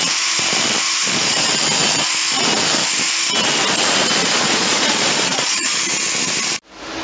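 Angle grinder's abrasive disc grinding a stainless steel blade, a loud steady grinding that stops abruptly near the end.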